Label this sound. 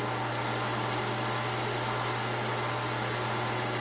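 lathe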